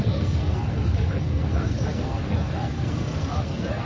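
Wind buffeting the microphone with a steady low rumble, under faint distant voices calling out across the field.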